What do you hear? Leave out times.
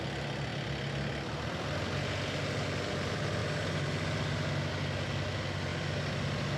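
Kubota L3901 compact tractor's three-cylinder diesel engine running steadily while the tractor drives.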